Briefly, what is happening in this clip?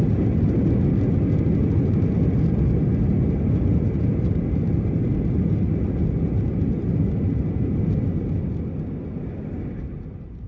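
Inside the cabin of an Airbus A319 landing: a steady rush of air and engine noise.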